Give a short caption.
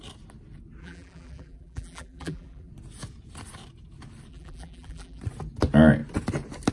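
Trading cards being slid off a stack one by one in the hands: faint papery slides and light flicks.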